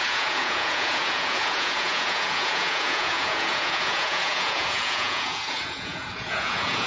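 Small pieces of scrap metal pouring out of a crane-hung steel box into a steel hold of scrap: a continuous loud rushing, dipping briefly about two-thirds of the way through.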